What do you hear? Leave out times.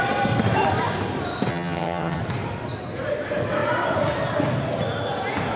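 Basketball game sound in a reverberant gymnasium: players and spectators shouting and calling out over one another, with the ball bouncing on the hardwood floor now and then.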